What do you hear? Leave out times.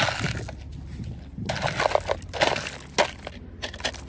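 Red lava rocks poured from a plastic bucket, clattering and rattling as they tumble into a hollow tree stump, in three pours with short pauses between.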